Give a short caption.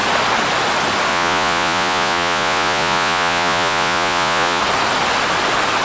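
Steady rushing of a rocky stream and waterfall, an even, unbroken hiss of running water.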